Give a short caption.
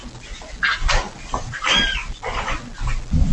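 A kitten mewing: short, high-pitched mews, about three of them, faint.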